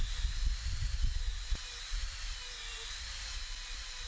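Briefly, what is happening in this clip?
Dremel rotary tool running at high speed, its whine dipping and wavering under load as it grinds the steel saw blade and sands the wooden handle, with a grinding rasp from the contact.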